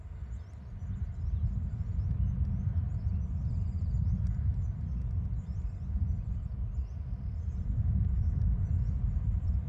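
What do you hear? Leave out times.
Wind buffeting an outdoor microphone, a gusting low rumble that rises and falls.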